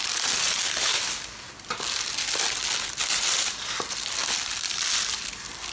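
Tissue paper crinkling in a series of rustles as it is pulled open and folded back inside a cardboard box.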